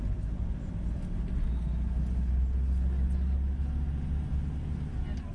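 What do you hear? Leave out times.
Steady low rumble of a minibus engine and road noise, heard from inside the van.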